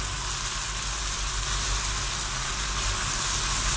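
Onion-garlic masala paste sizzling steadily in hot oil in a metal pan, over a steady low hum.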